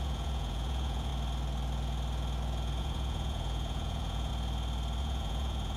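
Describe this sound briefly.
Hoover DXOAG48AHC-84 washing machine spinning at high speed: a steady deep hum with a thin high whine over it, unchanging throughout. The drum spins so hard that the machine vibrates strongly.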